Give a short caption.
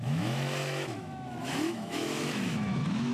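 A mega mud truck's engine revving hard again and again, its pitch rising and falling in quick sweeps.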